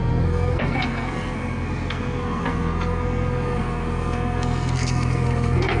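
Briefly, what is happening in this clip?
JCB 3DX backhoe loader working its digging arm: the diesel engine and hydraulics running under load with a steady whine.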